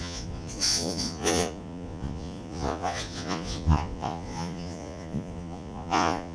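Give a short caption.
Scattered clicks, taps and knocks of a satellite receiver being put back together by hand with a screwdriver, as its circuit boards and plastic case are handled.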